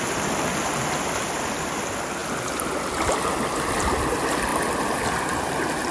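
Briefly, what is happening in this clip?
Shallow, fast creek rushing over rocks: a steady wash of running water.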